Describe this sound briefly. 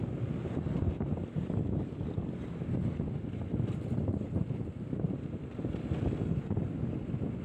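Loud wind rushing and buffeting over the microphone of a moving motorbike, a steady, fluttering roar throughout.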